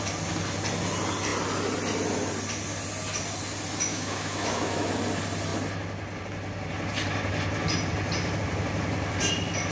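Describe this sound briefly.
Compressed-air paint spray gun hissing steadily as green paint is sprayed onto tractor sheet metal, the hiss stopping briefly a few times when the trigger is let off. A steady low hum runs underneath.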